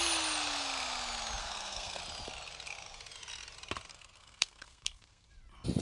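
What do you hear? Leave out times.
Angle grinder winding down just after cutting through a metal boat engine mount.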